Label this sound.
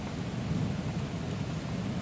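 thunderstorm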